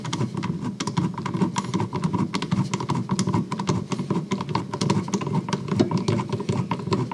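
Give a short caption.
Rapid, faint metal clicking and scraping as a threaded spreader tool is worked by hand against the spring-loaded jaw mechanism of an Eckold Handformer metal shrinker.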